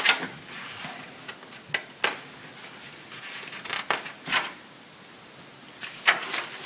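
Paper pages of a report on a clipboard rustling as they are leafed through: a few faint, brief rustles spread through, with a busier cluster near the end.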